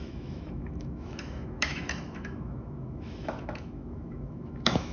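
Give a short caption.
Scattered small clicks and taps of hands and a small wrench working a hydraulic bicycle disc brake while it is bled: the lever is held and the bleed nipple at the caliper is loosened and tightened. A few sharper clicks stand out.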